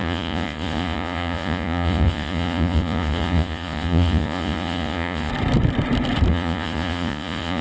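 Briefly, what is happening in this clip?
Wind buffeting the microphone of a bicycle-mounted action camera at about 20 mph, a steady loud rush with gusty low rumble, mixed with road and tyre hum from the racing bikes.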